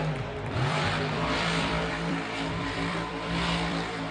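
Monster truck's V8 engine revving hard at high rpm, climbing in pitch right at the start and then held high.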